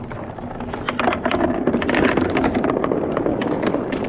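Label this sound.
marbles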